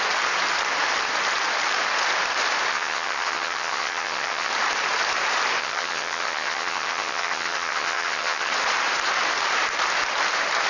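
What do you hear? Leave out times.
Large concert audience applauding: dense, continuous clapping at a steady level.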